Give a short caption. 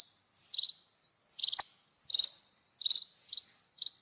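Munia (pipit/emprit finch) lure calls.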